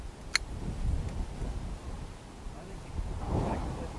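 A single sharp metallic click about half a second in as the single-shot TC Contender pistol is handled while being readied to fire. Low wind rumble on the microphone runs underneath.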